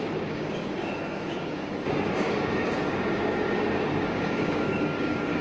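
Heavy machinery of a grinding-ball oil-quenching line running steadily, a dense clattering industrial din. It grows a little louder about one and a half seconds in, with a faint high steady whine.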